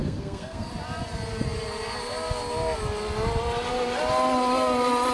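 Small two-stroke gasoline engines of radio-controlled racing boats running at high revs, their whine rising and falling in pitch as the boats turn and speed up, with a quick up-and-down wobble near the end.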